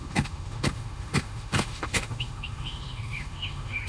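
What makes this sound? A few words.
bamboo tapping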